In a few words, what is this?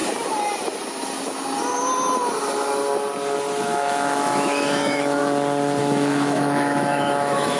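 propeller plane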